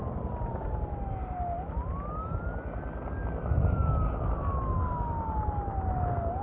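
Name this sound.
siren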